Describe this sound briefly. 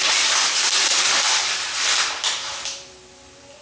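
A sheet of paper being crumpled and squeezed into a ball in the hands, crackling and rustling. A few light rustles come first.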